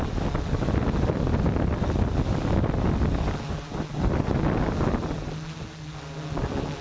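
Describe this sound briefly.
Vehicle engine idling steadily.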